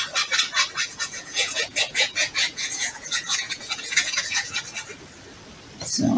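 White card stock being handled and rubbed: a run of quick, soft scratchy strokes, about five a second, lasting some five seconds. Near the end comes a brief rising hum, the loudest moment.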